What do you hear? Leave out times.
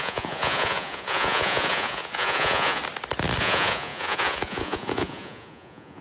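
Fireworks display.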